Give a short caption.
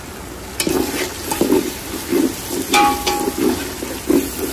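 Fried onions and ground spices sizzling steadily in hot oil in a large aluminium pot.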